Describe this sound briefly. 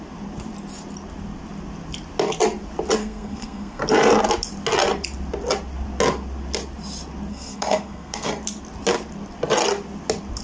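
A metal spoon scraping and clinking against a tray while scooping up saucy noodles.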